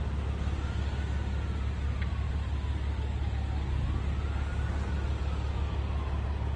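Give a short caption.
An emergency vehicle's siren wailing faintly.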